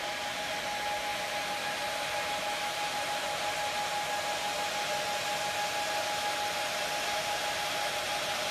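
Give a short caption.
Two electric blowers running steadily as they inflate a rescue air cushion: a continuous rushing of air with a steady whine.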